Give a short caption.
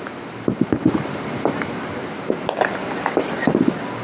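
Distant aerial fireworks shells bursting about two miles away: an irregular series of about twenty sharp booms, sometimes several in quick succession, over a steady background hum.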